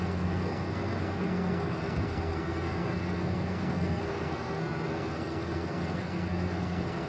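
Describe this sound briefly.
Small ferry's diesel engine running steadily with a low hum, heard from the open car deck while the hydraulic bow ramp is raised.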